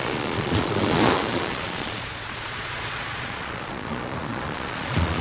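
Sea waves washing on a shore: a steady surf noise with some wind. A brief, loud rush of sound right at the start.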